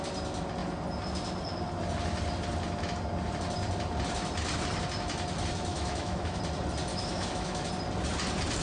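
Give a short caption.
Scania K94UB city bus heard on board while under way: its Scania DC9 nine-litre six-cylinder diesel and driveline running with a steady low rumble and a steady whine.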